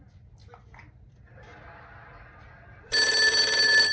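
Telephone ringing with a loud, fast bell-like trill that starts suddenly about three seconds in.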